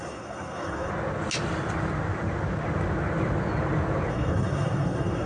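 A single sharp click about one and a half seconds in, over faint steady background noise: a torque tool set to 25 clicking as it reaches torque on a charger lug screw.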